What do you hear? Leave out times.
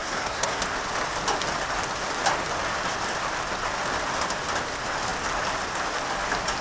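Steady rain falling, an even hiss with many scattered, sharper drop ticks.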